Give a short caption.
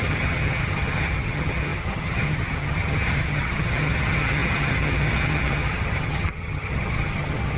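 Wind buffeting the microphone and water rushing past the hull of a moving catamaran, a steady noise with two brief dips.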